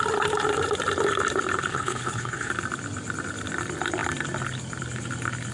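Coffee poured from a stainless steel coffee press into a stainless steel double-walled mug, a steady trickle of liquid that grows fainter toward the end.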